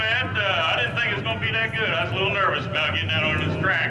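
A man talking steadily into a hand-held microphone, with a steady low hum underneath.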